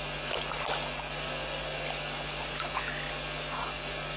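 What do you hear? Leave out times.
Night insect chorus, a steady high chirring with evenly repeating pulses, over a steady low hum. There are a few brief clicks.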